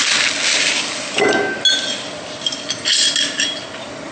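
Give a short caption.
Cutlery clinking and scraping against a bowl in scattered short bursts as someone eats, with quiet gaps between.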